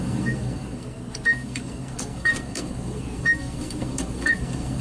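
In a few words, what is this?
ATM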